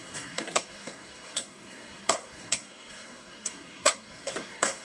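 Metal spoon stirring crumbly red rice flour and hot water in a metal kadai, knocking and scraping against the pan in irregular clicks, two or three a second, as the idiyappam dough is mixed.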